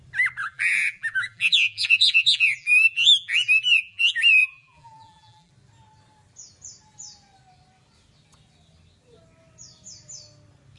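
Chinese hwamei singing a loud burst of fast, varied, sliding whistled notes for about four seconds. Later come two short groups of three faint high notes and a few faint falling whistles.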